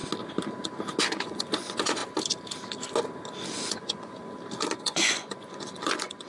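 Screwdriver and pry tool working at the snap clips of a plastic Clapper switch housing: irregular clicks, taps and scrapes of metal on hard plastic as the tight clips are forced loose.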